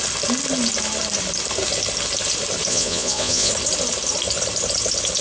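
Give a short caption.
Native ginger and red onion sizzling in a little oil in a stainless steel pot.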